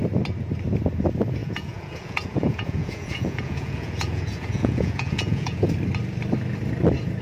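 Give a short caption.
Irregular metal clicks, taps and scrapes of a hex key and screwdriver working bolts into an aluminium wheel flange on a motorcycle alloy wheel, over a steady low drone.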